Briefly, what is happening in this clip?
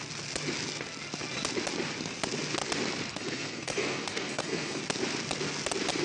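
Aerial fireworks bursting overhead without a break.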